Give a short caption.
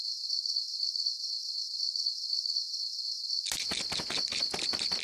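Insects chirping in a fast, steady pulse.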